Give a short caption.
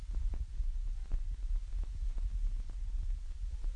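Low, steady rumble on a handheld phone's microphone, broken by many small knocks and thuds, as in wind buffeting and handling noise.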